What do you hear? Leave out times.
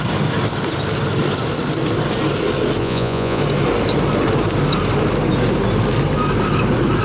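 G-scale model train running along garden track: a steady low motor hum and wheel rumble, with a constant high-pitched chirping or squeaking over it.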